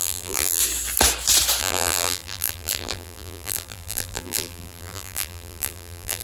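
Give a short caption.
Dashcam packaging being handled and opened.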